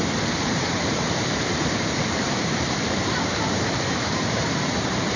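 Floodwater rushing steadily over and around a submerged road bridge: a constant, even noise of fast-flowing, high river water.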